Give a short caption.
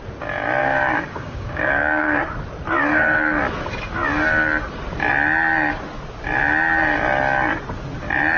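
Tamaraw (Mindoro dwarf buffalo) calling.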